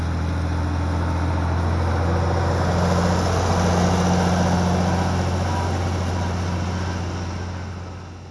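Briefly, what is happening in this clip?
A John Deere tractor running steadily as it mows toward the microphone, its engine drone growing louder all the way.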